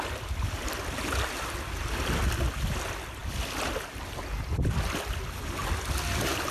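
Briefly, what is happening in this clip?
Wind noise on the phone microphone with small lake waves lapping at the shore.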